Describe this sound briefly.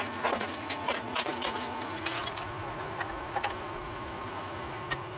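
A cluster of sharp metallic clicks and clanks as a workshop engine crane is worked to line up a heavy electric motor, over a steady low hum.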